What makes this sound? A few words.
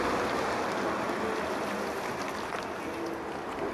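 bus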